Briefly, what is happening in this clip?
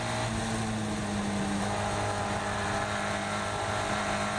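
Caterham race car's engine heard from inside the open cockpit, accelerating hard out of a slow corner.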